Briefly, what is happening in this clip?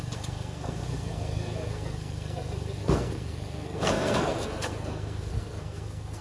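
Steady low rumble of an idling car engine.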